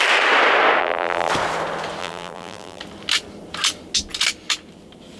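A single .22 rifle shot: a sudden loud crack whose echo trails off over about three seconds. About three and a half seconds in, five sharp knocks follow in quick succession.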